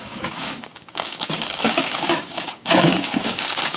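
Clear plastic bag around a plush toy crinkling and rustling as it is handled and lifted out of a cardboard box. It is faint for the first second, then busy from about a second in.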